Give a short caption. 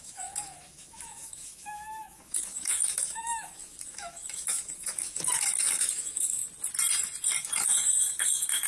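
Cat meowing over and over in short, high calls that rise and fall.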